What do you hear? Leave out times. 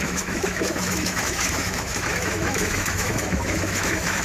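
A flock of Budapest highflyer pigeons cooing as they crowd around a feeder, with wings flapping and many short sharp clicks throughout.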